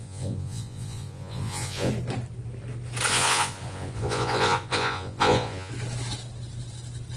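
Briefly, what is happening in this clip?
Glitter and sequins shaken from plastic shaker bottles over slime in a glass dish.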